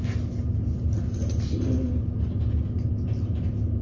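Metal ID tags on a puppy's collar jingling as the collar and harness are handled, with one sharp click near the end, over a steady low background rumble.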